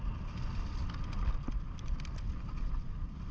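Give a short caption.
Wind buffeting the microphone over the rumble of a mountain bike rolling along a dirt trail, with a steady high hum underneath and scattered light ticks.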